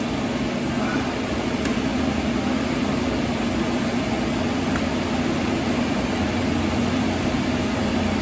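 Steady mechanical hum of a running fan or air-handling unit, with two faint light clicks about one and a half and four and a half seconds in.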